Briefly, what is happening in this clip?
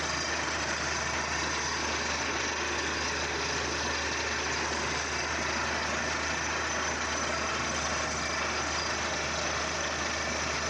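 Truck-mounted borewell drilling rig running steadily while drilling: a constant low engine drone under a dense, even mechanical noise.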